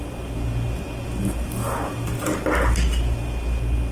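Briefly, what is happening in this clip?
A kitchen knife scoring a pan of basbousa, the blade scraping through the grainy semolina.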